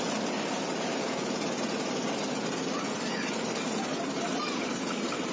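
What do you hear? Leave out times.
Engine of the boat carrying the listener, running steadily and loudly with a fast, even chug, over the wash of water.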